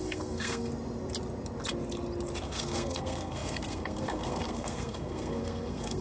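Sharp crinkles and crunches, the loudest about one and a half seconds in, as a samosa is eaten out of a paper bag. Under them runs the steady low hum of a car cabin with the engine running.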